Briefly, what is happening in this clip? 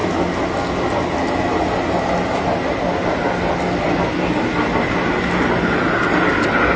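Tinplate model electric trains running on the layout's track: a steady mechanical whir with a constant low hum and wheel clatter.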